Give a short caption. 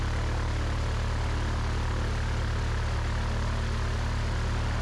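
Cessna 172's piston engine and propeller running steadily at low power on the ground.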